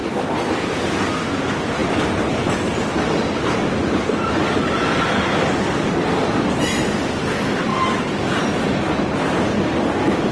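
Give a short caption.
A loaded freight train of covered grain hoppers rolling past at speed, a steady dense rumble of steel wheels on rail.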